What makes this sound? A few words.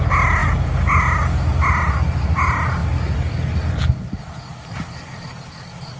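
crow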